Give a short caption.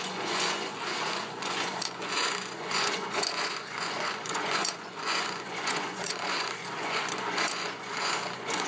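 Foley Belsaw SF1000 automatic saw sharpener running, sharpening a circular saw blade.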